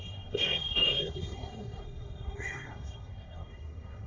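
A vehicle horn honks twice in quick succession, two short beeps about half a second in, over steady outdoor background noise.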